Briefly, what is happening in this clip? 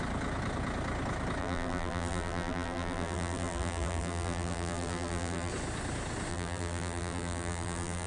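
Volvo FH12 420 truck's 12-litre straight-six diesel idling steadily.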